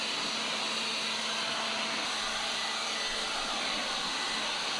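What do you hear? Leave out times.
Leaf blower running steadily, blowing water off freshly washed car wheels to dry them: a continuous rush of air over a low motor hum.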